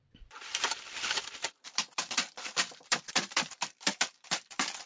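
LEGO set being unboxed: plastic bags of bricks crinkling and clattering in a rapid run of sharp clicks and rustles, starting about half a second in.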